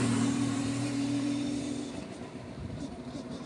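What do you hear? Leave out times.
A car passing close by on an open road.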